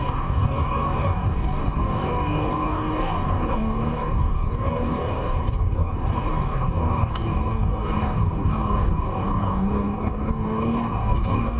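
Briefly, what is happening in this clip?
Porsche 911's flat-six engine heard from inside the race car's cabin, revving hard through the gears at racing speed, its pitch climbing and dropping again and again with each shift and corner.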